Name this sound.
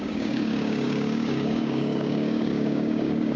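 motorcycle exhaust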